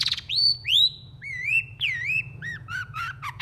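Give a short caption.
Long-tailed shrike (cendet) singing hard: fast runs of sharp, high-pitched chirps and rapid trills in near-continuous bursts.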